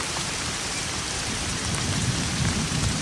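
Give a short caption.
Steady rain falling, an even hiss scattered with small drop ticks.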